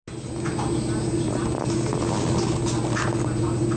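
A cat batting a small toy ball around a tile floor: a few scattered light taps of paws and ball, over a steady low hum.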